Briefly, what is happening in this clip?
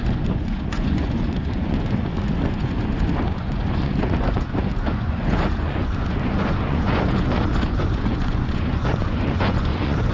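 Heavy wind buffeting on a bike-mounted camera's microphone while riding a road bike at about 30 mph.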